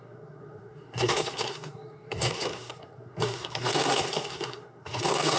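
Vintage black sewing machine stitching emoji ribbon onto collar webbing, in four short runs with brief pauses between them, starting about half a second in.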